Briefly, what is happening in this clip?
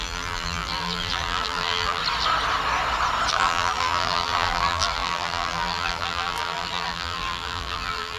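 Outdoor ambience of many birds chirping and calling together.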